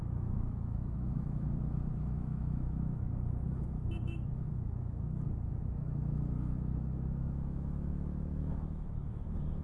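TVS Ronin 225cc single-cylinder motorcycle engine running steadily under way, with a low drone and road noise throughout. A short horn beep sounds about four seconds in.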